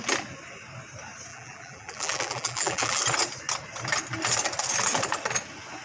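Quick metallic clicks and rattling, as of small metal parts or tools being handled, starting about two seconds in and lasting about three and a half seconds; a couple of single clicks come just before.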